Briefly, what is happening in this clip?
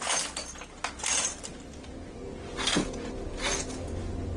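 Curtains being drawn shut.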